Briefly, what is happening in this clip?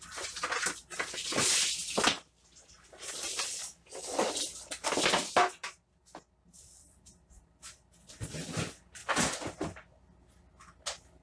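Hand wiping and scrubbing of a grow tent's reflective floor liner with a vinegar-and-water cleaner.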